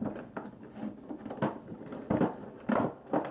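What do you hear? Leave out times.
Cardboard box and plastic packaging of an action figure rustling and crackling, with many irregular sharp clicks and snaps as the figure is worked free of its tray.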